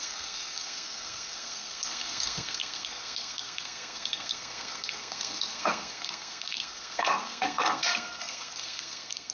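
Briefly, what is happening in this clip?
Corn tortillas sizzling in hot oil in a skillet.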